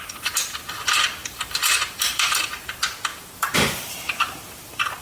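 Light, irregular metallic clicks and scrapes of a bobbin adapter being screwed by hand into the bobbin mount on a motorcycle swing arm, with one duller knock a little before the four-second mark.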